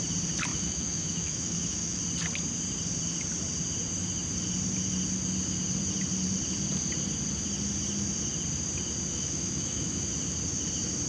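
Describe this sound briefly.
Steady high chirring of crickets and other night insects.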